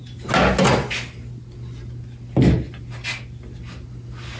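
Melamine boards and bar clamps being handled and set against a plywood workbench: four wooden knocks, two close together about half a second in, one midway and one near the end.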